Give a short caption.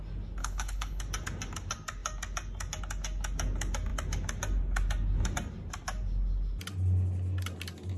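Keys of an IBM Model F XT buckling-spring keyboard pressed in quick succession, a dense stream of sharp clicks as each key is tested.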